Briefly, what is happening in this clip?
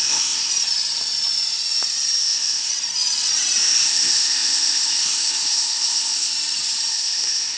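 Double Horse 9053 coaxial RC helicopter in flight: the whine of its small electric motors and rotors. The high pitch wavers up and down, and the sound swells and fades as the helicopter moves around.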